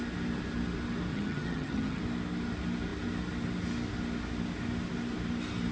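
Steady low mechanical hum with an even pulse, typical of an indoor shooting range's ventilation system running; no shots are fired.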